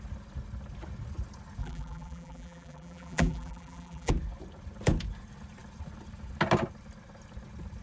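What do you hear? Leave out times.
Outboard motor running steadily at trolling speed, a low even hum.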